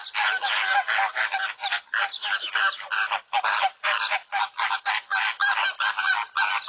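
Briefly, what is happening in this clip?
A large flock of flamingos calling: many short honking calls overlap in a continuous din.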